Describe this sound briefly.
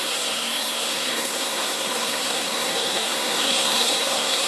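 Eurocopter EC135 T2+ helicopter starting up: the whine and hiss of its Turbomeca Arrius 2B2 turboshaft engines spooling up as the rotor turns, several high tones rising slowly in pitch and the whole sound growing gradually louder.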